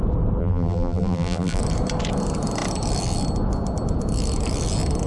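Rapid dry clicking of a fishing reel being cranked, starting about a second in and coming thicker near the end, over a steady low rumble.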